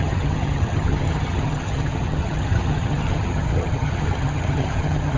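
Honda personal watercraft's four-stroke engine running steadily as it cruises past, under a haze of water and wind noise.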